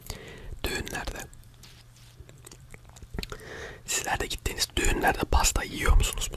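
Close-miked eating sounds of a forkful of soft biscuit cake. After a quieter stretch, wet chewing and mouth sounds start about halfway through, with two low thumps a little later.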